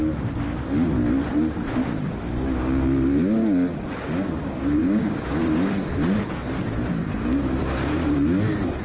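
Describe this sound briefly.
KTM 350 XC-F dirt bike engine under race load, its pitch rising and falling again and again as the throttle is opened and closed and gears change. It comes through a helmet-mounted camera with heavy wind and rush noise.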